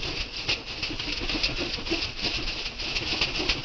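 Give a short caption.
Spotted doves beating their wings hard inside a wooden, wire-mesh cage: a dense, rapid flutter over a steady high hiss.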